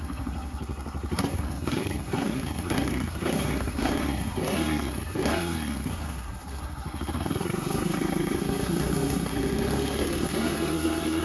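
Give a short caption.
Kawasaki KLX125's single-cylinder four-stroke engine running through an FMF slip-on muffler.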